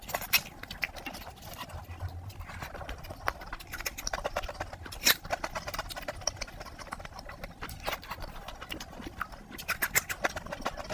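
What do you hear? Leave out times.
Close-miked mouth sounds of a person eating luchi with mutton curry: wet chewing and lip-smacking heard as a steady run of irregular sharp clicks.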